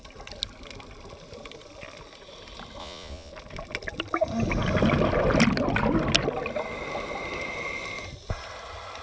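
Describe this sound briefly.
Underwater recording.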